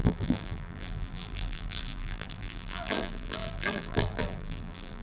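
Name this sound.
pry bar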